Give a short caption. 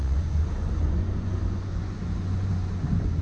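Suzuki Samurai's engine running steadily as the jeep drives along, a low rumble heard from inside the cab, with some wind noise.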